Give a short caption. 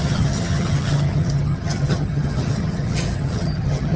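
Steady low rumble of outdoor background noise, with a few faint rustles and clicks.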